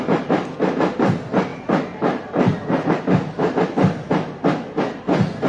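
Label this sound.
marching drums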